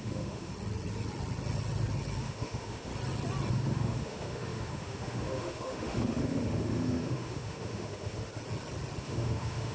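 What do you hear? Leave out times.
Motor scooter engine running at low speed just ahead in street traffic.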